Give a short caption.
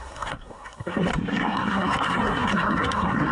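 Scuba regulator breathing underwater.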